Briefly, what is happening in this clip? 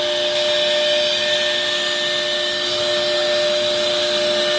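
CNC router running with its spindle and dust-extraction hose drawing air: a steady hum under a constant airy hiss.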